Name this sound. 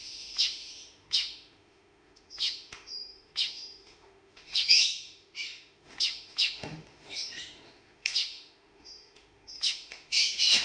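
weaver bird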